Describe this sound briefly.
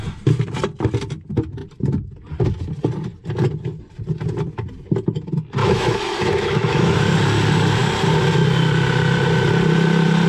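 Knocks and scraping from handling.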